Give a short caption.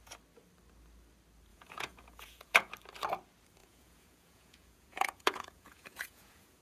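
Short clusters of sharp clicks and clacks from plastic and metal makeup cases being handled and opened, a gold lipstick tube and a plastic eyeshadow compact among them.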